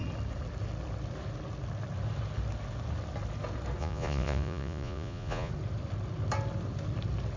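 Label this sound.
cooking pot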